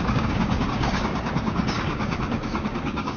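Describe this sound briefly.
A train running past on the rails.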